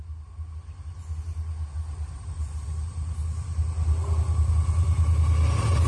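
Diesel locomotives hauling a freight train as it approaches: a low engine rumble that grows steadily louder, the locomotives drawing level near the end.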